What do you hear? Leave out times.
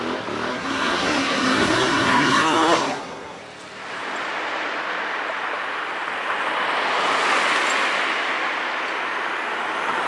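Motorbike engine revving.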